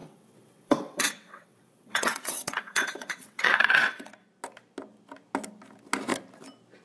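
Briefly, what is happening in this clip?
Plastic clicking, knocking and clattering as a personal blender is assembled: the blade lid screwed onto the filled cup and the cup fitted onto the motor base.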